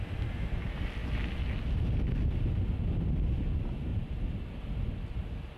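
Strong, gusty storm wind buffeting the microphone: a loud, fluctuating low rumble that eases near the end.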